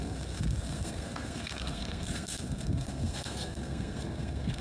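A gloved hand breaking up and sifting through loose, freshly dug soil clods, with soft rustling and a few scattered sharp clicks and ticks as the clods crumble and the pinpointer probes the dirt.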